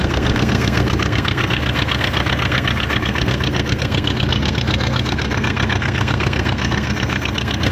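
A fishing boat's inboard engine running steadily under way, with a fast, even beat of engine pulses over a steady low drone.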